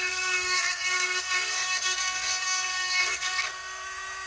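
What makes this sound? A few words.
rotary tool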